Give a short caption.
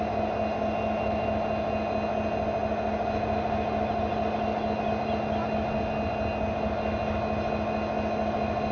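CC 205 diesel-electric locomotives idling at a standstill: a steady engine drone with a fast low pulsing beat.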